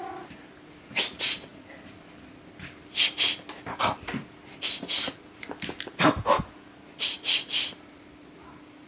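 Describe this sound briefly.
Short sniffing or breathing puffs, mostly in pairs, a quick run of faint clicks.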